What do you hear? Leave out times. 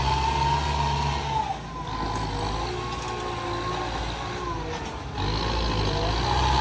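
Diesel engine of a compact farm tractor running under load and revving up and down repeatedly as its front blade pushes dumped soil.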